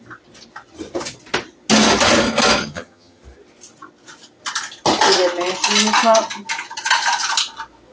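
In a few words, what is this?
kitchen utensils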